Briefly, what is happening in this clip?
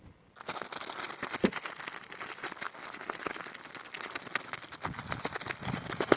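Plastic bag of flour crinkling and rustling in the hands as pieces of fish are dropped into it to be coated.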